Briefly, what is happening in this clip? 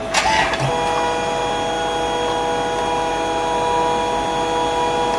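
Canon SELPHY CP1500 dye-sublimation photo printer running between colour passes. The paper draws back in after the yellow layer and feeds out again for the magenta layer.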